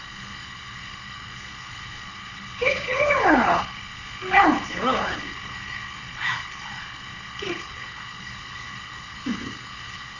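A woman's soft, drawn-out cooing praise to a dog, two long calls falling in pitch about three and five seconds in, with a few shorter fainter sounds later, over a steady electrical hum.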